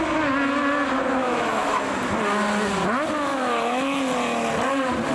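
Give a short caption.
Historic rally car, a Porsche 911 with its air-cooled flat-six, driven hard up a twisty stage: the engine rises again and again through the revs, each pull broken off by a gear change or a lift for a bend.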